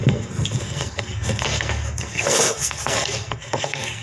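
Handling noise from a battery charger and its cable being picked up and moved about on a wooden desk: scattered light knocks, clicks and rustles.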